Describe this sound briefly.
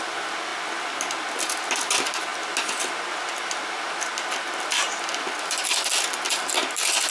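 A screwdriver tip stabbing and scraping at the cracked glass back of an iPhone 5, irregular runs of sharp taps and gritty crunches as the glass chips away.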